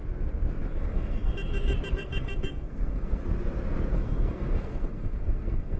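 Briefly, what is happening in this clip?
Motorcycle on the move: a steady engine and wind rumble.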